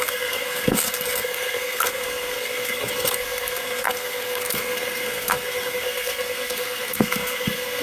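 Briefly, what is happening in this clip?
Foam blocks being handled and set down on a concrete floor: light scuffs and squeaks with about half a dozen sharper knocks spread through, over a faint steady hum.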